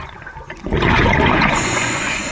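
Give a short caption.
A scuba diver breathing through a regulator underwater.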